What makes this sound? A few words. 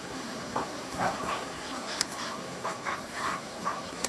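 dog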